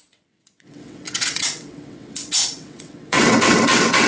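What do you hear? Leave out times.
Weihrauch HW94 blank-firing pistol shooting blank cartridges in rapid strings with its muzzle in a foil-covered box.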